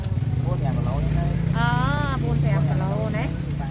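People talking over the steady low hum of a motor vehicle's engine, which grows louder shortly after the start and is strongest in the middle.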